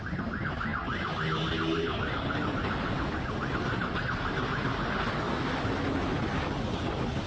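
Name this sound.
motorcycle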